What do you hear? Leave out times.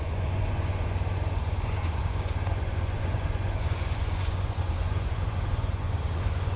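Motorcycle engine idling while stopped, a steady low rumble.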